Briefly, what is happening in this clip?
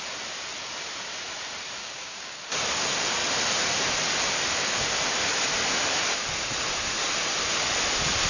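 Waterfall rushing steadily, without pitch or rhythm.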